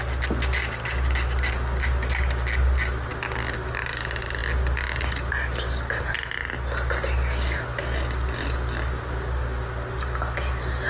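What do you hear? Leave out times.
Close-up ASMR whispering with quick crisp clicks and scratchy sounds near the microphone, over a steady low hum.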